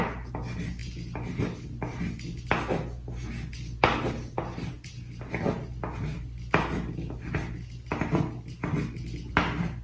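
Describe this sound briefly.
Pen drawing hearts on paper clipped to a clipboard.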